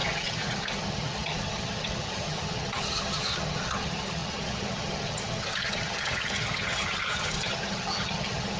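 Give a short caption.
Thick homemade shea butter lotion being poured from a plastic container into small jars: soft liquid pouring sounds, with scattered short ticks where the container and jars touch, over a steady low background hum.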